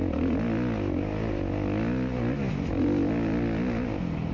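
Suzuki RM-Z250 four-stroke single-cylinder dirt bike engine revving up and down as the throttle is worked through the woods, its pitch rising and falling several times before settling to a steadier, lower note near the end.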